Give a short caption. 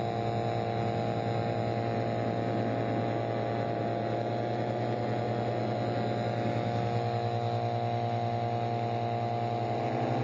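Paratrike's propeller engine running steadily in flight.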